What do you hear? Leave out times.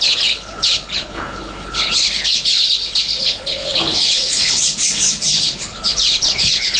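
Baya weavers singing.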